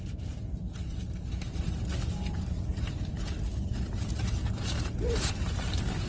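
Aluminium foil wrapper crinkling and rustling now and then as a chicken biscuit is unwrapped by hand, over a steady low hum.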